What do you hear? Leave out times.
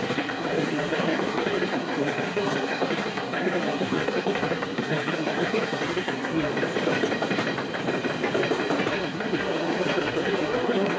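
Coal cars of a Canadian Pacific unit coal train rolling past, their steel wheels on the rails making a loud, steady rumble that goes on without a break.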